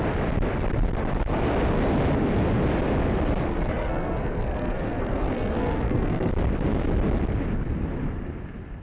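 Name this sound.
wind noise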